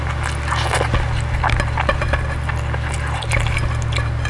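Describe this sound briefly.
Close-miked eating sounds: wet chewing and lip smacks of dal and rice eaten by hand, with fingers drawn through the mouth.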